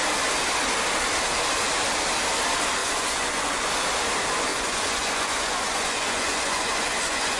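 Loud, steady rush of a passenger train's old Janshatabdi-type coaches running past at speed, with wheels rumbling on the rails.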